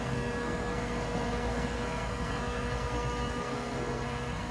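Heavy eight-wheel tipper truck's diesel engine running steadily at a raised, even pitch while the hydraulic ram holds the body up and the load of earth slides out of the back.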